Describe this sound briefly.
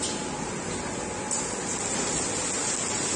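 Steady, noisy din of fryums-making machinery running, with a faint whine through it and a few short knocks and clatters.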